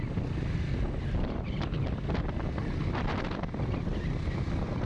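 Wind buffeting the microphone of a camera riding on a moving motorcycle, a steady rushing noise with vehicle noise underneath.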